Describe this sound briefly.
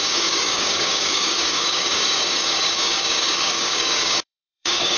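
Electric mixer running steadily, its motor whining as the beaters whip hot sugar syrup and gelatin into a zefir foam.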